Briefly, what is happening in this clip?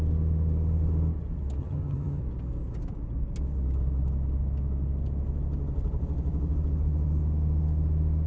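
Car engine and road noise heard from inside the cabin while driving. The engine's pitch climbs as the car accelerates and drops back several times.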